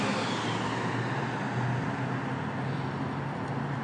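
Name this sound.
traffic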